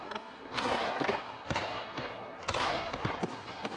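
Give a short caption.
Fireworks going off: many sharp cracks.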